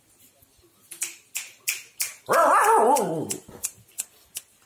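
Husky puppy giving one loud, wavering howl, a little over a second long, that drops in pitch as it ends, between a series of sharp clicks.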